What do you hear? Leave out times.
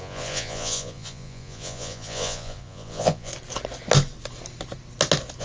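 Plastic shrink wrap on a trading-card hobby box crinkling and rustling as the box is handled.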